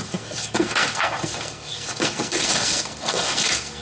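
Rustling and clacking as craft supplies are rummaged through and a plastic blister pack of ink pads is picked up, a handful of irregular short noises.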